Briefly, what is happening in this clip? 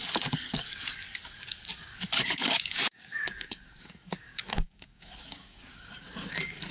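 Utility knife slitting packing tape on a cardboard carton, with scraping and tearing of tape and cardboard as the flaps are opened.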